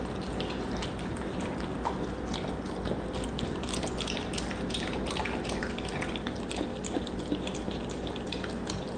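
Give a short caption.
Mini whoodle dog chewing and smacking its lips on a sticky mouthful of peanut butter: a long run of small wet clicks and smacks.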